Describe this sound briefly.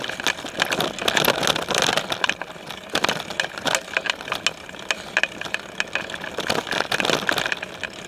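Specialized Stumpjumper mountain bike rolling along a dirt trail, picked up by a camera mounted on its frame: frequent sharp clicks and rattles from the bike.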